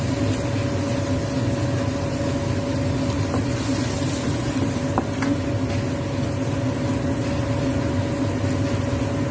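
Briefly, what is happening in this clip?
A steady machine hum over an even hiss.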